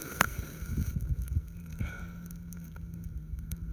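Footsteps and rustling in dry leaf litter, with one sharp click about half a second in; after about a second it quietens, leaving a faint steady low hum.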